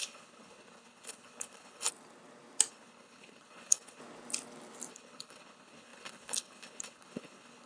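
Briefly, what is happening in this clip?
Close-miked eating.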